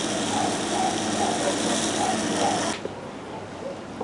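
Dry-aged beef steaks sizzling over charcoal embers on a parrilla grill: a steady, dense hiss that cuts off abruptly about three seconds in.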